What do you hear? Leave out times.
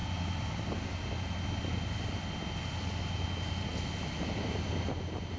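Diesel locomotives of an eastbound coal train, led by Wheeling & Lake Erie 106, running as the train starts to move.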